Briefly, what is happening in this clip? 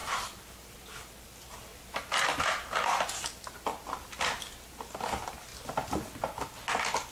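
A puppy nosing and pushing the spinning plastic disc of an Aikiou puzzle feeder bowl to get at its food: irregular plastic clicks and clatters.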